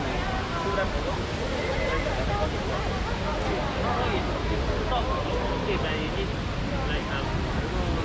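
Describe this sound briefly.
Busy street ambience: indistinct voices of people talking nearby over a steady low rumble of city traffic.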